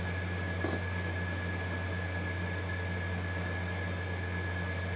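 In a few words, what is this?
machine hum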